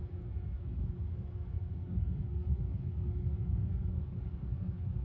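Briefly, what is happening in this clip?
S-Bahn commuter train running along the track: a steady low rumble with a constant hum over it.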